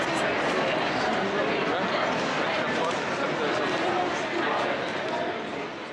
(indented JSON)
{
  "title": "Hill St, Belfast, UK - Commercial Court-Exit Strategies Summer 2021",
  "date": "2021-07-04 18:23:00",
  "description": "Recording of the bars being reopened in the famous bar district in town. People are sitting and chatting away on outdoor sitting arrangements. There are tourists and locals walking around, some taking photos, others discussing the appeal of the bars. There is some background glassware being heard and muffled bar chats.",
  "latitude": "54.60",
  "longitude": "-5.93",
  "altitude": "6",
  "timezone": "Europe/London"
}